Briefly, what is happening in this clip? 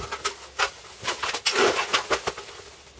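A cordless drill-driver runs in three long bursts, driving wood screws through a timber joist into a plywood formwork panel. Scattered knocks and clatter of wood and metal being handled follow.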